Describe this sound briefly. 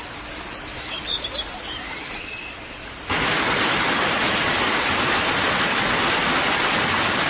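Outdoor ambience of insects droning with a few short bird chirps.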